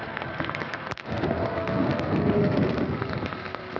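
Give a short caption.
Sur-Ron electric dirt bike riding through heavy rain: tyres hissing through standing water and rain spattering on the camera in many sharp ticks, with the motor's faint whine sliding slowly down in pitch.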